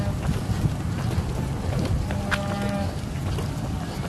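Rumbling wind and handling noise from a phone carried by a running person, with scattered light knocks. A short held, pitched tone sounds right at the start and again a little past halfway.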